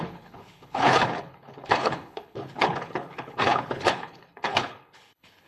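A John Deere 928E snowblower's drive wheel being worked off its axle shaft by hand: a string of short scrapes and knocks, roughly one to two a second.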